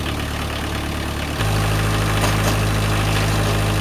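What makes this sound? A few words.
wood chipper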